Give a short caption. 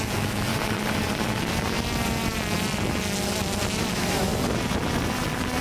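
DJI Phantom 2 quadcopter's electric motors and propellers buzzing in flight, heard from the camera carried on the drone, the pitch wavering as the motors speed up and slow down to hold it steady. Wind rushes over the microphone throughout.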